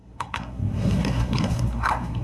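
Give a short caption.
Plastic wire-harness connectors being unlatched and pulled off a refrigerator's main control board: irregular sharp clicks and snaps, over a low steady hum.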